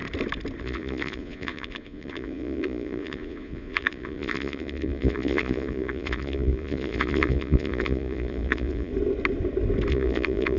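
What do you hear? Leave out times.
Mountain bike descending a rough, bumpy dirt trail at speed: a steady stream of rattles and knocks from the frame, chain and components over roots and bumps, with tyres rolling on dirt and leaves and wind rumbling on the camera microphone.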